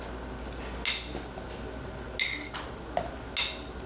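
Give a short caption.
A spoon clinking against a ceramic serving dish and plastic cups as diced tomato is spooned into the cups.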